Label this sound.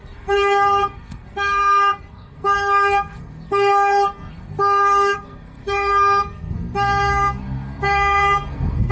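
truck horn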